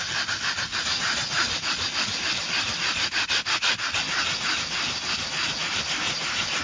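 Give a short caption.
Small stiff-bristled brush from a Turtle Wax Power Out can scrubbing cloth car-seat upholstery in fast back-and-forth strokes, working foamed stain remover into the fabric to lift a stain.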